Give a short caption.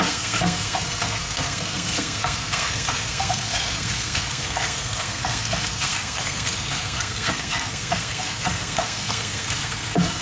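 Scrambled eggs and sliced sausage sizzling in olive oil in a non-stick frying pan, a nylon spatula stirring and scraping them with irregular clicks and taps against the pan.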